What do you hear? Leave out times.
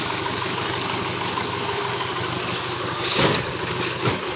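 Isuzu Panther Box pickup's diesel engine idling steadily.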